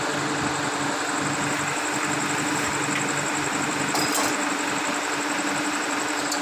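A motor running with a steady low hum, with a constant high-pitched whine above it and a couple of faint clicks partway through.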